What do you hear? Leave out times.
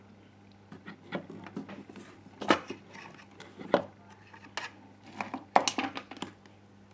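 Irregular light clicks and knocks of a GHD 5.0 hair straightener's plastic casing and power cable being handled on a workbench, over a low steady hum.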